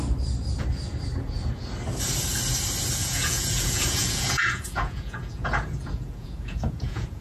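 Off-screen running water hissing steadily for about two seconds during toilet cleaning, stopping with a sharp click. Faint light ticks and knocks come before and after it.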